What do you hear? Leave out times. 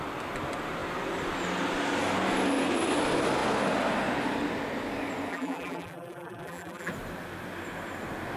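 Road traffic passing on the street.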